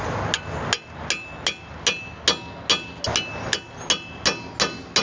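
Hammer blows on a Harbor Freight hand impact driver seated in a seized brake rotor retaining screw. There are about three sharp metallic strikes a second, each with a short high ring, starting a little under half a second in. Each blow drives the bit down and twists it to the left to break the stubborn screw loose.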